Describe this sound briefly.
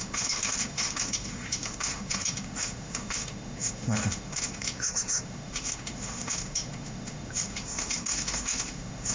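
Thin slats of a white venetian blind clicking and rattling against each other as a cat paws and pulls at them, in a fast, uneven run of small light clicks.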